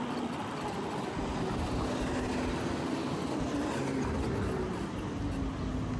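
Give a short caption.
Traffic noise heard from an electric motorcycle riding through city streets: road and wind noise with cars around.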